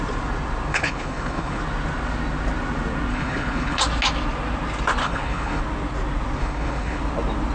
recording from the Sonic Surveys of Tallinn workshop, May 2010